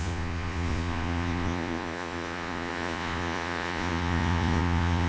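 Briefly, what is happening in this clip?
Heavy diesel engines of earthmoving machinery running.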